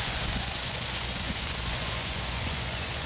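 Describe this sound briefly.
A horse's hooves walking on a sand arena, soft and dull, over a low background rumble.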